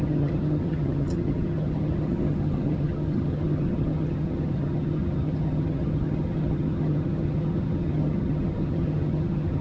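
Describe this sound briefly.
Steady low rumble of airliner cabin noise from a window seat over the wing of an easyJet Airbus A320-family jet, its engines and airflow heard on final approach. A few faint clicks sound over the rumble.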